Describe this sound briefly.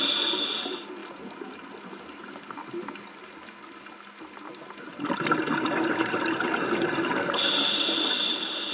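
Scuba regulator breathing underwater.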